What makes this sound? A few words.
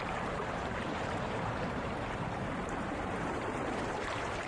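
waves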